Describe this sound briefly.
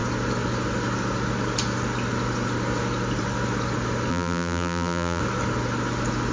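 Aquarium equipment running: a steady trickle of moving water over a low, even hum.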